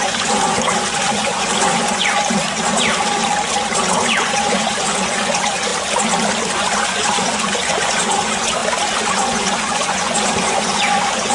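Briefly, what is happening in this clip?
Water trickling and splashing from a thin plastic tube onto mud-covered plastic toy cars, washing off the mud, with a steady hum underneath.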